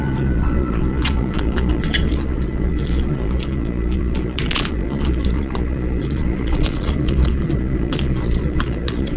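African grey parrot gnawing a small toy with its beak: faint, irregular crunches and clicks.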